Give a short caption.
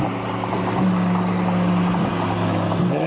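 Porsche 991.2 GT3 RS's 4.0-litre flat-six with a straight-piped, muffler-deleted exhaust, running at steady revs. Its pitch shifts slightly a few times.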